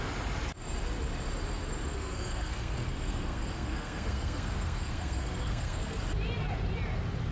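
City street ambience: steady traffic noise with a low rumble. It changes abruptly about half a second in, and faint voices come in near the end.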